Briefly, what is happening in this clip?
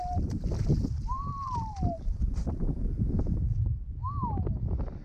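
Strong wind buffeting the microphone as a steady low rumble.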